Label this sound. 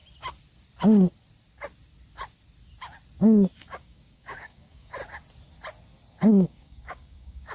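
coucal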